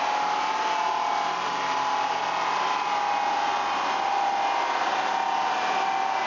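Steady mechanical rushing noise, like a large blower, with a slightly wavering whine.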